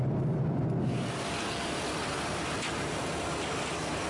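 Motor vehicle on the move: a steady low engine hum for about the first second, then an abrupt change to a steady rushing hiss of wind and road noise.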